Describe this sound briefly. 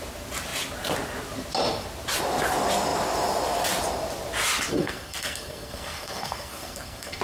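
Scattered clicks and taps of hard objects being handled.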